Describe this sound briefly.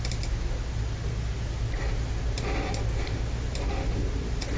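Scattered clicks of a computer mouse, some in quick pairs or clusters, as Street View is stepped forward, over a low steady hum.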